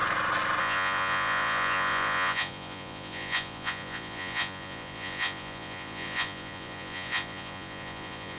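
A steady hiss that stops about two and a half seconds in, followed by six sharp, evenly spaced clicks about a second apart, each led by a softer click.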